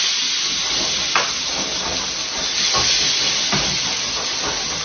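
Steady sizzling hiss of pancake batter cooking in a hot carbon-steel wok on a gas hob, with a few light clicks of the ladle.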